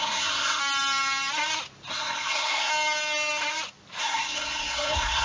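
Cordless oscillating multi-tool cutting into a wooden 4x4 post: a loud, high buzzing whine whose pitch climbs as the tool gets up to speed. It stops briefly twice, about one and a half and three and a half seconds in, then starts again.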